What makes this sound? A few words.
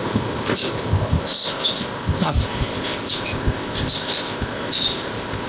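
chirping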